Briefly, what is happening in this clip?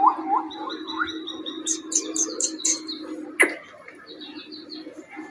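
Small birds chirping in rows of quick, repeated high notes.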